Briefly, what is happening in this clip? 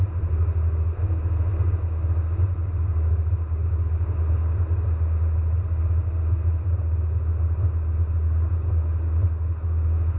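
A car's steady low rumble while cruising on the freeway, heard from inside the cabin: road and engine noise with no let-up.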